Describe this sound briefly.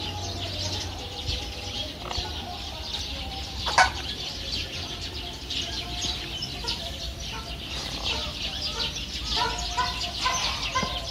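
Birds calling in an aviary.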